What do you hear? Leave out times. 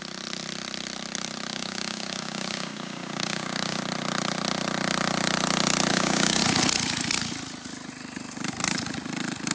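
Mini bike engine with a loud straight-pipe slash-cut exhaust, ridden along the street.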